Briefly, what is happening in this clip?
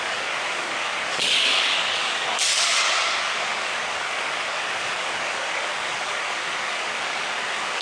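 Three sharp cracks of bamboo shinai strikes with a trailing echo from the hall.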